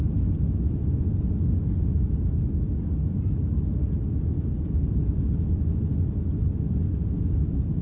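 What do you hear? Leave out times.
Steady low rumble inside the cabin of an Airbus A330neo moving along the ground, its Rolls-Royce Trent 7000 engines running.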